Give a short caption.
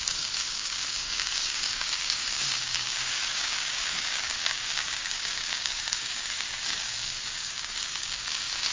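Seasoned pork chops sizzling on a ridged electric grill plate: a steady frying hiss that swells a little.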